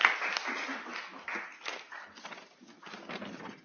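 Audience applause tapering off, the claps thinning to a few scattered ones and fading away over the first couple of seconds.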